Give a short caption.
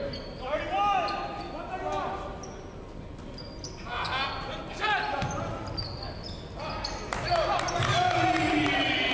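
Live basketball play in a large, echoing gym: the ball bouncing on the hardwood court, with players and spectators calling out throughout.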